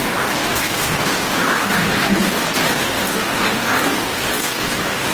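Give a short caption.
Heavy rain falling steadily, a constant even hiss.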